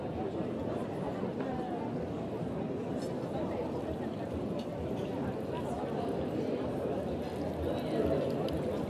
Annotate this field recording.
Sound of my city. In first stationary on the 3 first minutes, young people playing football. After, this is a walk into the city. You can hear all the bars, the restaurants, and simply people drinking beers or juices into the streets. Also young people cheating, a baby and a few tourists walking... This is a welcoming city. It's a quiet business day and everybody is easygoing.